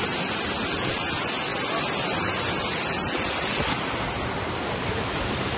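Sekumpul waterfall: a loud, steady rush of falling water. The highest hiss drops away suddenly about four seconds in.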